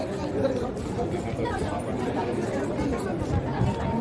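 Chatter of many people talking at once, a steady murmur of indistinct voices with no single clear speaker.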